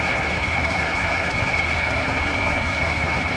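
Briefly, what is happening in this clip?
Drag race car's engine idling, heard from inside its caged cabin.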